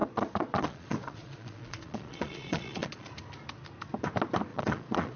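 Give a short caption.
Hands and a scraper working wet plaster in a cornice mould: two runs of quick sharp taps and clicks.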